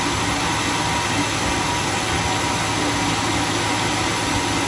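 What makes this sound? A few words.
sawmill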